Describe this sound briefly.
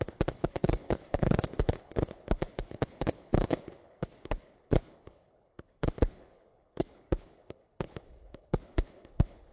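A 240-shot, 20 mm compound firework cake firing rapid, irregular volleys of shots and bursting reports.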